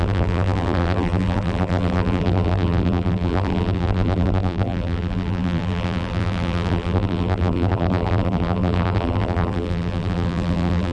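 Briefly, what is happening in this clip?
Heavy wind buffeting the microphone of a camera on a moving motorcycle, over the motorcycle's running engine and road noise.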